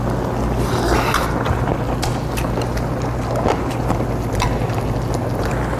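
Eating sounds: chewing, with scattered sharp clicks of chopsticks and a metal ladle against bowls and the stew pot, over a steady low hum.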